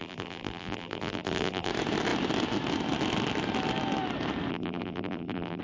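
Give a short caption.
A fireworks display bursting and crackling in rapid, dense succession over a constant rumble.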